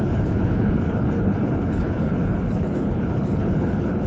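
Truck cruising at highway speed, heard from the cab: a steady, loud, low drone of engine and tyre noise with no changes.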